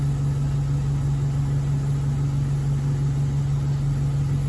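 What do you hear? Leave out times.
Single-deck Alexander Dennis Enviro200 bus's diesel engine idling at a standstill, heard from inside the saloon as a steady low hum that does not change.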